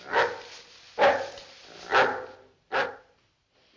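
A dog barking four times, about a second apart.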